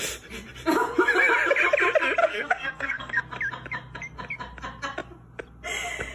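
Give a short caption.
A person laughing in three bouts of quick, pulsing laughter.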